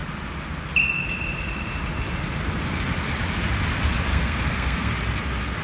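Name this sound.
whistle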